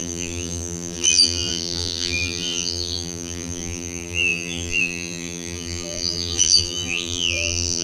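Birds chirping and trilling over a steady, high insect drone. Two sharp double clicks stand out, about one and a half seconds in and again about six and a half seconds in.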